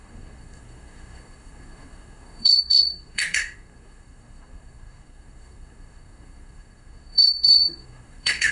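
Dog-training whistle giving two short high pips, twice, each pair followed about a second later by a brief hissing burst.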